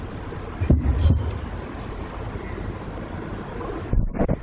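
Steady hiss and low hum of a handheld microphone system with nobody speaking, broken by a few soft low thumps about a second in and again near the end.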